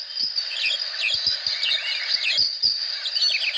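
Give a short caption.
Tropical rainforest chorus: many birds calling.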